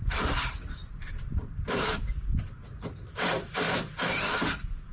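Carpentry tool work on a wooden deck frame: about five short, hissing bursts of noise, the last three coming quickly one after another.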